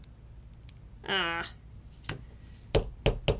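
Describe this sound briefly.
Plastic glue bottles handled while a small applicator bottle is refilled from a Tombow liquid glue bottle: a single sharp click.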